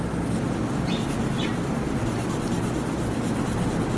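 Oil pastel stick rubbing back and forth on paper, a faint steady scratching.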